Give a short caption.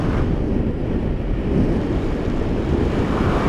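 Wind rushing over the microphone of a pole-held camera in paraglider flight.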